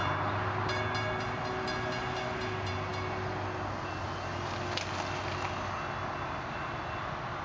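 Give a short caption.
Diesel freight locomotive's air horn sounding the grade-crossing pattern: two long blasts, a short one.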